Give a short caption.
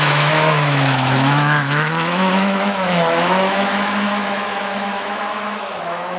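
Rally car engines revving hard on a gravel stage, the pitch climbing and dropping repeatedly with throttle and gear changes as a car comes close.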